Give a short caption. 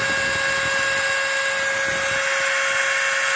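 Router spindle of a home-built CNC machine running steadily while it mills pockets into foam, a constant high whine over a wide hiss, with a vacuum drawing chips away through the hose.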